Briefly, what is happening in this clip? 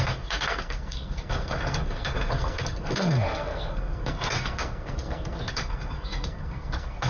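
Sheet-steel desktop PC case being stripped by hand: irregular metallic clicks, clinks and knocks as a screwdriver, screws, cables and drive cages are worked loose.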